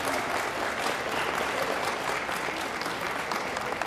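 Audience applauding steadily, a dense, continuous patter of many hands clapping.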